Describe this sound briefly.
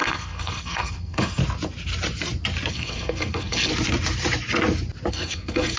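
Hands handling an album's cardboard and paper packaging: card sliding and rustling, with scattered taps and knocks on a wooden desk.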